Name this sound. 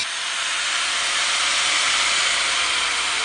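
power tool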